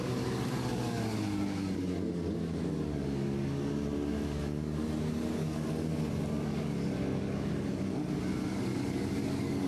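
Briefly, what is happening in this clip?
Sport motorcycle engines revving as the bikes are ridden in stunts, the engine pitch rising and falling again and again.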